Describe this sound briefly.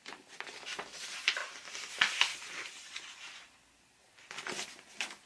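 Paper rustling and crinkling as a large folded poster is unfolded and shaken open by hand.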